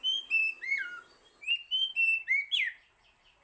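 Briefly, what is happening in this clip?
Female oriental magpie-robin calling.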